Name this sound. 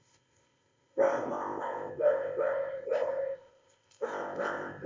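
dog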